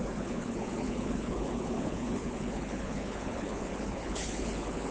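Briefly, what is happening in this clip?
Steady mechanical noise of a Richpeace computerized single-needle quilting machine running.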